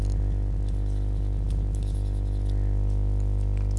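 Steady electrical hum with a buzz of evenly spaced overtones, and faint scattered small clicks over it.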